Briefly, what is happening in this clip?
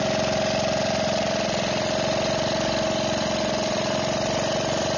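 KAMA single-cylinder diesel engine running steadily at idle, with a steady whine through it. The engine has been freshly top-overhauled with new piston rings and valve seals to cure hard starting and smoky exhaust.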